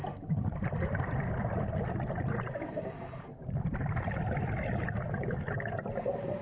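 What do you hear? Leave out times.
A scuba diver breathing through a regulator underwater.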